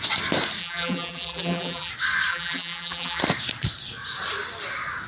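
Two Lhasa apso puppies play-fighting on a hard floor: scuffling, with several sharp knocks and taps spread through, alongside short harsh calls.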